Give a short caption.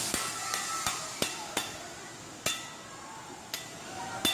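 A loud hiss of compressed air venting from the airplane ride's pneumatic system as the ride stops.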